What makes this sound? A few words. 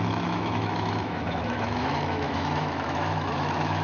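truck engine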